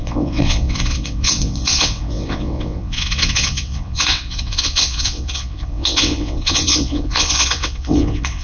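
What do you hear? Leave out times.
A knife cutting and scraping the thick waxed skin off cassava roots: irregular scrapes and small clicks.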